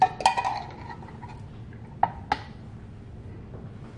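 Metal spoon clinking against a tin can while scraping canned table cream (media crema) into a pot: two ringing clinks near the start, then two sharper taps about two seconds in.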